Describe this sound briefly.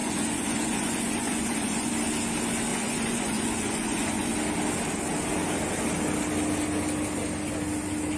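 John Deere combine harvester running steadily while cutting and threshing standing wheat: its engine and threshing machinery make a loud, continuous sound with a steady hum.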